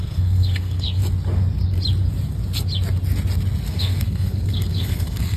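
Small birds chirping, short separate calls several times, over a steady low hum.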